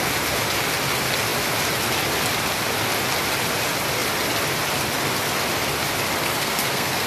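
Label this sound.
rain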